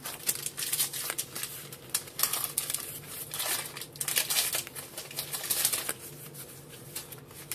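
Pokémon TCG booster pack foil crinkling and trading cards being handled and flipped through by hand, an irregular run of soft crackles and flicks.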